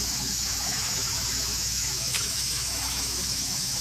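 Steady outdoor ambience: a constant high-pitched insect drone over a low rumble, with one faint click a little past two seconds in.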